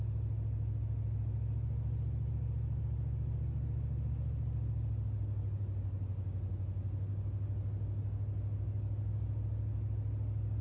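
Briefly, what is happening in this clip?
Dodge Ram pickup heard from inside the cab while driving: a steady low engine and road drone whose pitch steps up or down a few times.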